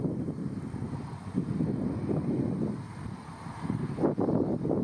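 Wind buffeting the microphone: an uneven low rumble that swells and eases in gusts.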